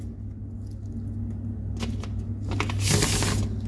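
Handling noise from a tablet being moved in the hands: a few light clicks, then a brief rustling swish about three seconds in, over a steady low hum.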